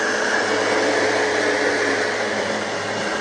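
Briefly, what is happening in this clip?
Countertop blender motor running steadily at high speed, blending fresh fruit into a thick juice with no water added.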